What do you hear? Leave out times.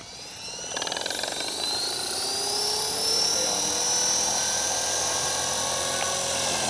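Radio-controlled model helicopter spooling up on the ground.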